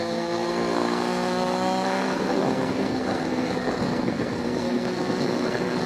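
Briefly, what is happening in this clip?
Triumph Daytona 675's inline three-cylinder engine at speed on a race track, with wind noise. The revs climb.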